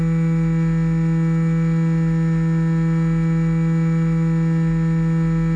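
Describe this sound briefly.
RC model plane's motor and propeller running at a steady throttle in flight, holding one even pitch, heard from on board with low wind rumble on the microphone.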